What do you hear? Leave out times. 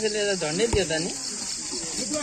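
Children's shouts and calls during a hand-hit ball game, with a few sharp slaps of hands striking the ball, over a steady high buzz of insects.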